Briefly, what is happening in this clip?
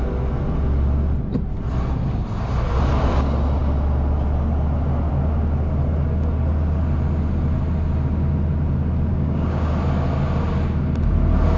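Heavy truck's engine running with a steady low rumble.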